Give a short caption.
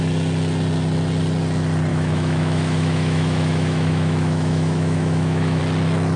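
Snowcat engine running steadily as the machine climbs a snowy trail.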